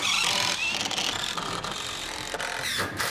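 Cordless impact driver running, driving a screw into a wooden stud, with a short break a little over two and a half seconds in.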